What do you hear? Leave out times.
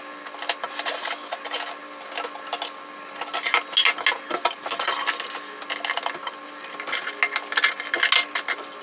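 Small 6-volt DC gear motor running with a faint steady hum, under irregular clicks and clacks of 3D-printed plastic parts, a drive gear and a turntable platter, being handled and fitted onto the case.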